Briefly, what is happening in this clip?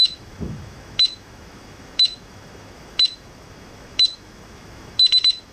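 DSC RFK5500 LCD alarm keypad's buzzer sounding the exit delay countdown. A quick run of about six beeps comes as the system arms.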